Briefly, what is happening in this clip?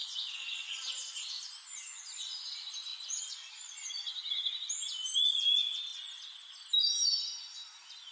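Several birds singing and calling over one another: high chirps, rapid trills and short whistles.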